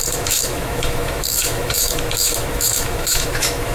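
Front drag knob of a Shimano Spirex 2500FG spinning reel being unscrewed by hand, giving a run of light, high-pitched clicks, about three a second.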